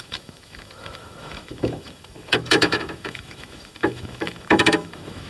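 Handling noises as a caught smallmouth bass is held by the lip and unhooked: several short, sudden bursts of sound, the loudest about two and a half and four and a half seconds in.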